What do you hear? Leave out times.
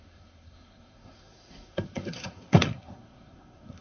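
Caravan overhead locker doors being opened and shut: clicks of the push-button catches and knocks of the doors.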